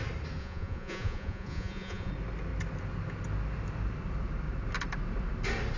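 Gloved hand fitting a diesel fuel filter into its bracket under the van's seat: short scraping and rustling handling noises and a quick cluster of sharp clicks about four and a half seconds in, over a steady low rumble.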